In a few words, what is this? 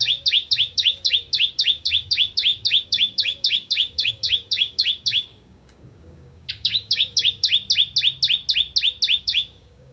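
prinia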